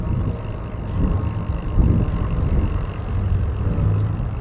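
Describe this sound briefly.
Road traffic: cars passing, over a steady low rumble of wind and road noise on a camera riding along on a moving e-bike.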